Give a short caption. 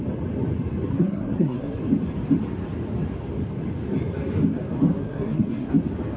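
Frecciarossa high-speed train pulling out of the station, its carriages rolling past with a steady rumble.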